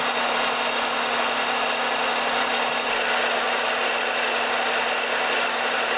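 Homemade fly cutter face-milling a steel plate on a milling machine: the spindle runs at a steady pitch, with a constant low hum under the hiss of the cut.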